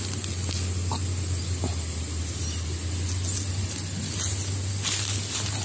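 A few scattered footsteps crunching on pebbles and gravel, over a steady low hum. The steps are sparse and slow, with a small cluster of them near the end.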